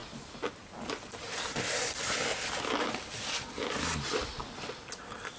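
Kitchen paper towel rustling and crumpling as it is handled, in irregular bursts, along with chewing of crispy fried chicken.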